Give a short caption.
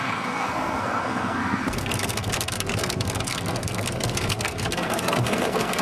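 Rain and small hail pelting down.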